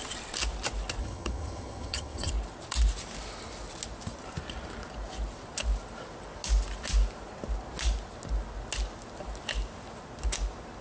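Knife cutting at a thin wooden pole in short, sharp snicks at irregular intervals, about fifteen in all, some much louder than others.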